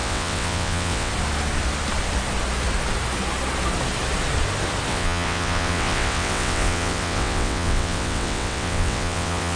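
Waterfall rushing: a steady, even wash of water noise.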